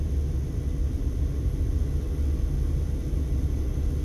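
Steady low rumble of a Mercedes-Benz car driving along a city street, heard from inside the cabin: tyre and road noise with engine hum, under a faint steady tone.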